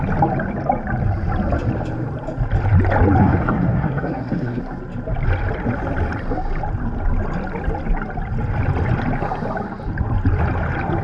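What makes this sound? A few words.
bubbles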